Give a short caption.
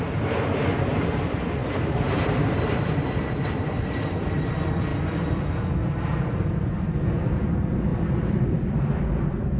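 A large military jet's turbofan engines, loud and steady, with a faint whine drifting slowly down in pitch.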